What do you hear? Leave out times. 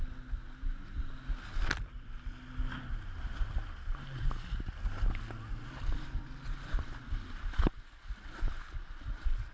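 Wind buffeting on the microphone over rushing water, with a RIB's outboard motor running.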